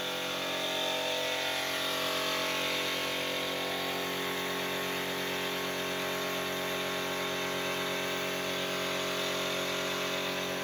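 Paint spray gun hissing steadily as it sprays a door, over the steady hum of the air compressor that feeds it.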